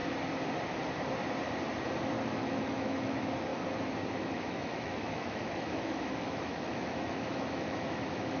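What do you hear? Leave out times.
BOBST printing press running steadily: a loud, even mechanical din with faint steady whines in it.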